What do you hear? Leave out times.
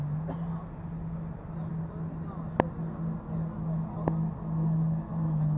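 Racing powerboat engine running flat out across the lake, heard from a distance as a steady low drone that wavers slightly in pitch, with a few sharp clicks over it.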